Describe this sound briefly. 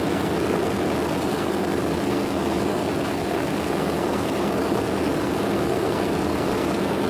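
Chevy 350 small-block V8 with throttle body injection running steadily.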